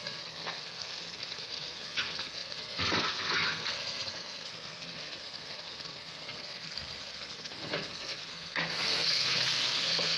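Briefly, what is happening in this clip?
Chicken masala sizzling and frying in a pan while it is stirred.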